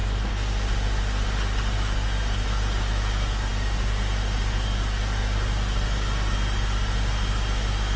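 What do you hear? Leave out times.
Steady low hum with an even hiss over it: background room noise, unchanging throughout.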